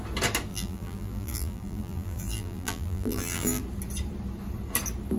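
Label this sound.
skillet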